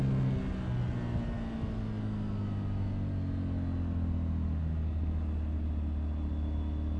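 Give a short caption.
Triumph Tiger 850 Sport's inline-three engine, heard from the rider's position. Its revs fall in a long steady glide.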